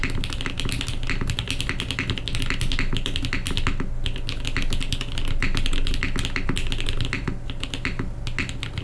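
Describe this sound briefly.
Continuous typing on a custom mechanical keyboard with lubed 55g vintage Cherry MX Black linear switches, a carbon-fibre half plate and GMK ABS keycaps.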